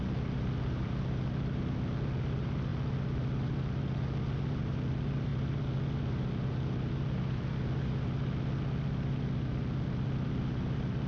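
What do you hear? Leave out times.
Stearman biplane's radial engine and propeller running steadily in cruising flight, with a rush of wind over the wing-mounted microphone.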